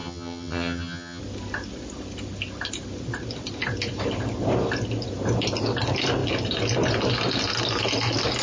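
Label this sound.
water tap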